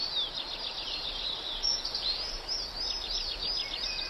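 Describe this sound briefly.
Small birds chirping and twittering: many quick high chirps and trills in busy spells.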